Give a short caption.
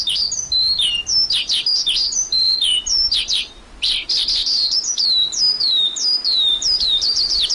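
A lark singing: a long, nearly unbroken stream of rapid high chirps and quick down-sweeping whistled notes, with only a few brief pauses.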